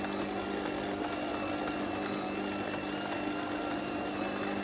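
Electric stand mixer running steadily, its motor humming as the beater churns oatmeal cookie dough in a stainless steel bowl.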